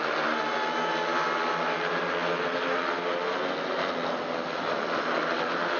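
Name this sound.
speedway motorcycle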